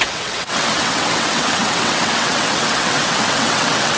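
Waterfall rushing: a steady, even wash of falling water, louder from a cut just under a second in.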